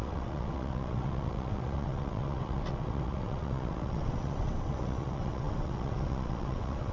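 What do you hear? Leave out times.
Steady flight-deck noise of an Airbus A320 on short final approach: a loud, even rush of airflow and engine noise.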